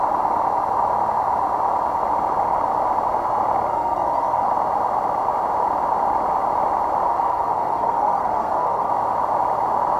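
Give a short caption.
Light aircraft's piston engine and propeller running steadily at idle on the ground, heard from inside the cockpit.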